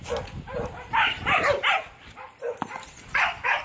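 Dogs barking, single barks early and then runs of two or three barks close together, with short gaps between them.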